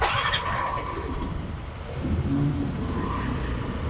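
Hero XPulse 200's single-cylinder engine idling at a traffic stop among idling scooters, a steady low rumble. A steady high tone lasting about a second sounds near the start.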